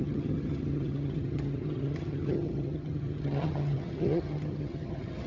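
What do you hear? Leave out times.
A group of superbike engines idling and being revved, their pitch rising and falling as the bikes move off.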